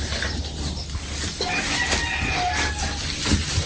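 A faint farm-animal call with a steady pitch, about two seconds in, over a steady low hum.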